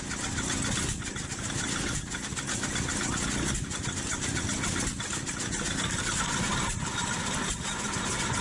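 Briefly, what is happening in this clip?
Old stationary gas engines running at an engine display, a steady mechanical clatter.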